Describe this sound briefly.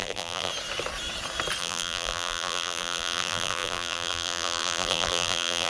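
Mini 1/18-scale RC crawler driving slowly over a dirt and rock trail: a dense, irregular crackle of small clicks as its tyres crawl over pebbles and grit, over a steady outdoor hiss.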